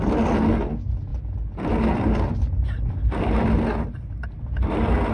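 Skoda Fabia's rear-window washer pump whirring in four short bursts of about a second each as it squirts fluid backwards. The car's engine and road noise run low underneath.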